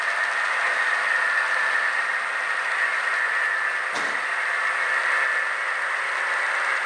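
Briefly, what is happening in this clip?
Model railroad locomotive running on the layout.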